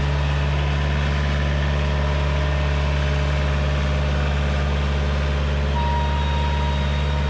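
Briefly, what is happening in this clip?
Skid steer engine running loud and steady at a constant speed.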